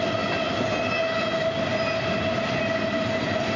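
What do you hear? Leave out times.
Double-stack container well cars rolling past on curved track, with a steady high-pitched squeal from the wheels against the rails over the noise of the passing train.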